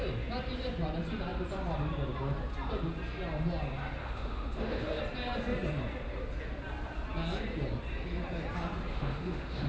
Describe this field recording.
Student movement scene, Different groups sit in the road, Their discussion on the topic and to share views on the protest